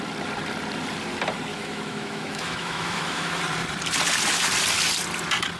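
Boat engine running steadily at trolling speed, with water sloshing against the hull. A loud burst of hiss rises about three and a half seconds in and lasts about a second, and a few light knocks sound around the boat.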